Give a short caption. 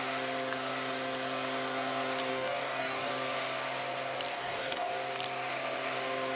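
Vacuum cleaner motor running steadily while a hose with a brush attachment sucks up dust and small debris from a rug, with crackling as bits rattle up the hose.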